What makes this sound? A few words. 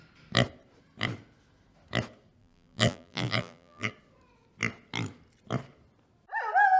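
warthog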